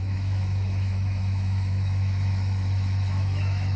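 Packing machinery running with a loud, steady low electric hum that does not change.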